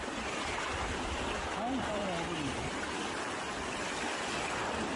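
Steady wash of shallow sea water and small waves over a sandy beach, with one short voice call about one and a half seconds in.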